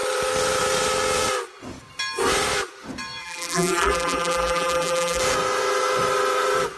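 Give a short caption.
Steam locomotive whistle sounding a series of blasts.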